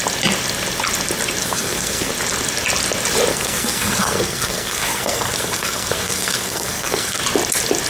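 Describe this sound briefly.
Eating at a table: soft chewing with scattered light clicks of chopsticks against bowls, over a faint steady hiss of food cooking.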